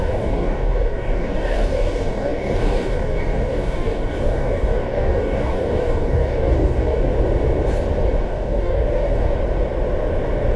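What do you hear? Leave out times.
Steady road and engine noise of a car driving, a continuous low hum and tyre rush, with a few brief higher swishes.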